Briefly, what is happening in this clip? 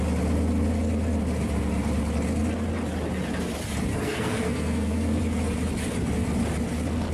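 A yellow hot-rod coupe's exposed V8 pulls away, its engine note rising and shifting in pitch.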